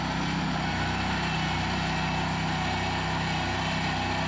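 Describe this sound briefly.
Toro Dingo TX420 mini skid steer's 20 hp Kohler V-twin gasoline engine running steadily as the machine drives on its tracks and works its loader bucket in dirt.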